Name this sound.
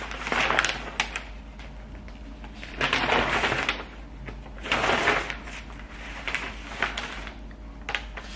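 newspaper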